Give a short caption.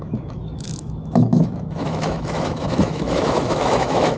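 Long cardboard box being cut open with a knife and pulled apart.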